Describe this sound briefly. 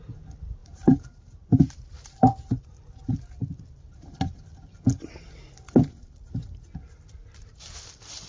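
About a dozen irregular, sharp wooden knocks as a freshly cut tree branch is knocked and set down against a log.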